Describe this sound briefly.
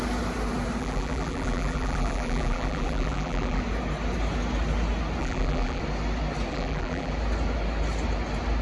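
Locomotive-hauled passenger carriages rolling slowly past with a heavy low rumble and repeated wheel clicks over rail joints and points.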